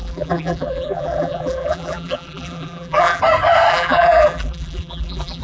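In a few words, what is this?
rooster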